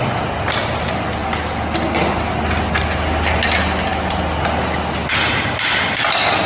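Handling of toy rifles and their parts: light clicks and clacks of plastic pieces, then three or four sharp, louder clacks near the end, as when a magazine or part is snapped into place.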